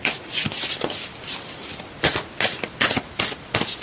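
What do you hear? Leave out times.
A deck of Chakra Insight Oracle cards being shuffled by hand, a quick irregular run of soft card snaps and slaps.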